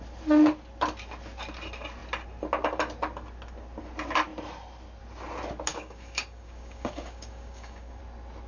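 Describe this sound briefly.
Screwdriver and metal hand tools clinking, tapping and scraping at the lower heating-element port of an electric water heater's steel tank.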